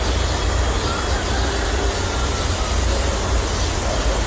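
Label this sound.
cicada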